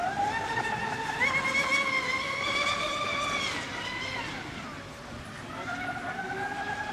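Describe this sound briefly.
Radio-controlled speedboat's motor whining at speed.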